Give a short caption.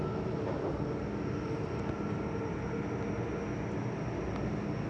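Hong Kong MTR Kwun Tong Line M-Train, a Metro-Cammell electric multiple unit, running at speed, heard from inside the carriage.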